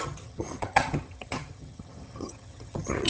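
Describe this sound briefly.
Hard plastic LEGO bricks clicking and clattering, irregular sharp clicks as loose pieces are picked out of a pile and pressed onto the build.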